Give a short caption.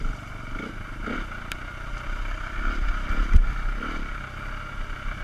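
Husqvarna enduro dirt bike's engine running and revving up and down on a steep, rough trail, with heavy low rumble at the close-mounted camera.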